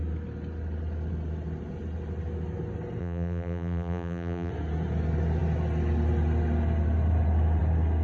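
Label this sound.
mini loader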